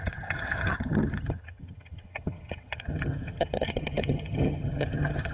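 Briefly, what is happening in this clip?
Underwater sound picked up by a waterproof action camera during a free-dive.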